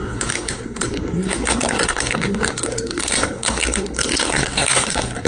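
Plastic-foil wrapper of a trading-card booster pack crinkling and tearing as it is ripped open by hand. It is a continuous run of sharp crackles, louder about three and five seconds in.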